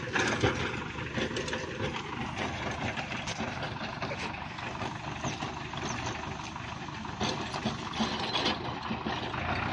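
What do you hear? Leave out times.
Tractor engine running under load while a PTO-driven Rattan rotary tiller chops through roadside weeds, with a steady clatter and rattle of the blades hitting vegetation and soil.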